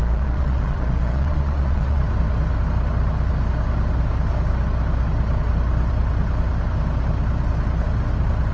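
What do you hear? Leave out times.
Mitsubishi Fuso Aero Star city bus (KL-MP37JK) diesel engine idling steadily, with a strong low hum, heard from inside the cabin.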